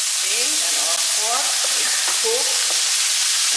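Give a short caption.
Pork mince sizzling in hot oil in a nonstick frying pan, stirred and broken up with a spatula that scrapes and taps against the pan. The steady sizzle runs under many short scrapes and knocks.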